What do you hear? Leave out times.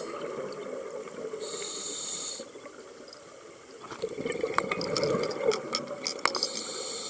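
Scuba diver breathing through a regulator underwater.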